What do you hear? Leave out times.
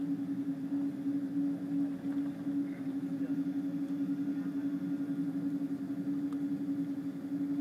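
Cabin drone of a Boeing 777-200 with Pratt & Whitney PW4077 engines at low taxi power: a steady hum with a held low tone that does not rise.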